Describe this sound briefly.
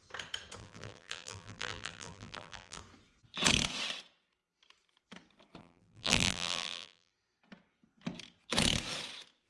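A DeWalt cordless impact wrench working the lug nuts off an ATV's front wheel.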